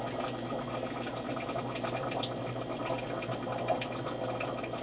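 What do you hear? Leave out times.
Aquarium sponge filter bubbling steadily, air rising through the water.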